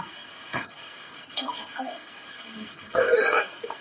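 A single sharp click about three quarters of a second in, then a short, throaty vocal sound about three seconds in.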